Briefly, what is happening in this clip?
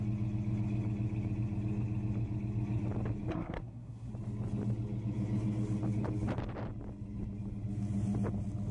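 A 1966 Ford Thunderbird's V8 idling steadily.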